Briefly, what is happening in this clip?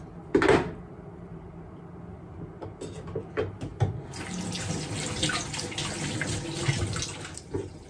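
Kitchen knife chopping through ginger root onto a wooden cutting board.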